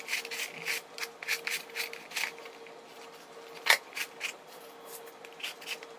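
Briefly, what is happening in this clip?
Electrical cord sliding and rubbing against a plastic extension-board cable reel as it is wound on by hand.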